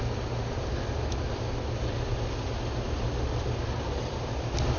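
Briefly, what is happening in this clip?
Steady low hum and hiss of grow-room ventilation, with a few faint clicks from the plants being handled.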